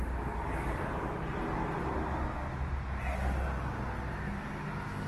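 A motor vehicle running close by in street traffic, a steady low rumble.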